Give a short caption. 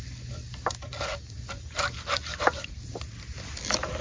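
A spatula stirring and scraping ground taco meat in a cast iron skillet over a wood fire, with scattered clicks and faint sizzling.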